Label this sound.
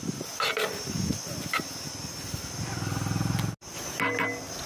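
ladle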